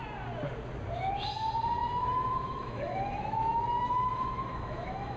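A siren wailing, its pitch sweeping up and levelling off about every two seconds, over a steady low hum.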